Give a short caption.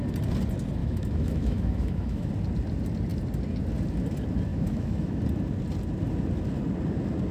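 Airliner cabin noise during the landing rollout: a loud, steady low rumble of the engines and wheels on the runway as the plane slows.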